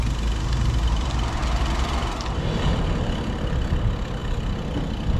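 Steady, fluctuating low rumble of wind and road noise on a bike-mounted camera's microphone while riding along a street, with car traffic close by.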